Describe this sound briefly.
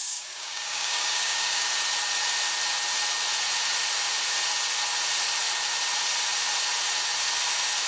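Work Sharp Ken Onion Edition electric belt sharpener running with a knife edge held against the abrasive belt, a steady grinding hiss.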